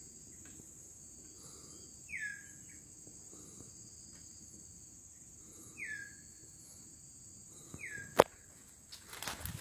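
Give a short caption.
A steady high drone of crickets or other insects.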